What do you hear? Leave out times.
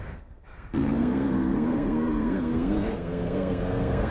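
Two-stroke enduro dirt bike engine revving up and down repeatedly under throttle.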